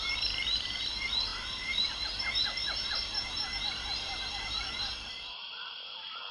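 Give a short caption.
A night chorus of frogs croaking continuously, many calls overlapping, over a steady high trilling.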